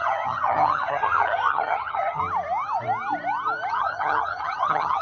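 Several ambulance sirens sounding together, their pitch sweeping rapidly up and down in overlapping cycles. Near the end the sweeps quicken into shorter rising yelps.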